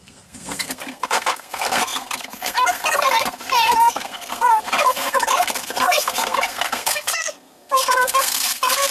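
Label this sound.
packing paper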